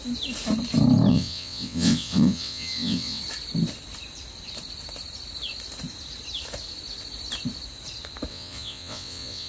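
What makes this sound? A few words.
insects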